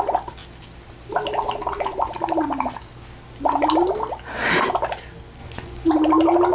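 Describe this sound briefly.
A toddler humming into her drink through a sippy cup's spout, blowing bubbles so the hum comes out as a bubbling gargle.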